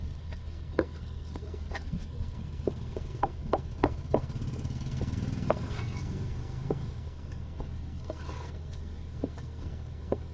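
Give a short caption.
Cleaver chopping cooked pork offal on a plastic cutting board: irregular sharp knocks.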